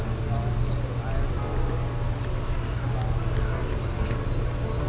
singer at the terrace on the opposite of the landwehrkanal, noise of a nearby construction site, promenadersw, byciclists
the city, the country & me: march 4, 2014
4 March 2014